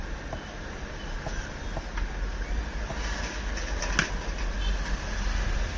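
Steady low rumble of background traffic noise, with a few light clicks and one sharper click about three and a half seconds in.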